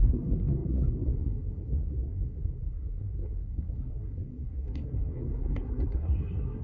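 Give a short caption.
Steady low rumble of a moving passenger train heard from inside the car.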